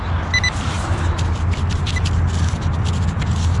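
Handheld metal-detecting pinpointer giving two very short high beeps about half a second in, over a steady low hum and light handling clicks. The pinpointer is misbehaving and not reading properly.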